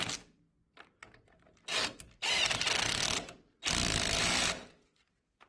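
Power driver on a long socket extension running bolts home in bursts of about a second, several times, each burst a fast steady rattle that stops abruptly.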